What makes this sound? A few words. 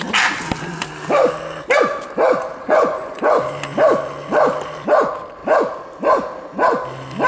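dog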